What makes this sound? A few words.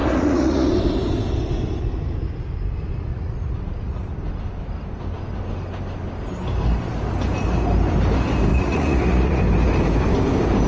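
train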